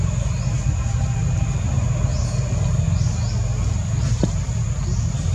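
A steady high-pitched insect drone, with short rising chirps repeating irregularly over a low rumble. A single click about four and a half seconds in.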